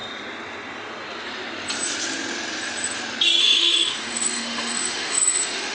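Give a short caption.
Street traffic: a steady din of vehicles.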